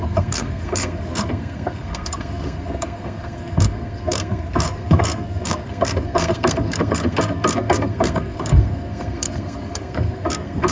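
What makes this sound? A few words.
ratchet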